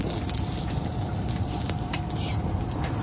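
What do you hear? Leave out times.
Hotteok sizzling and crackling as they fry in plenty of oil on a griddle pan.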